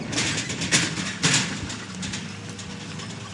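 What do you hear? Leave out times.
Pickup truck driving fast over rough dirt ground with an ATV in its bed.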